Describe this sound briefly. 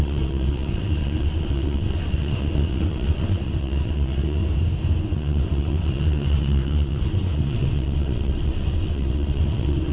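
Loaded coal hopper cars rolling past: a steady, loud rumble of steel wheels on rail with a steady high-pitched ring over it.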